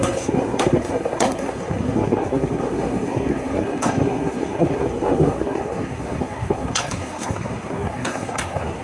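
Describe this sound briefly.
A metal spoon clinking against a stainless steel plate as a child eats, with sharp clinks at irregular intervals, over a steady background noise.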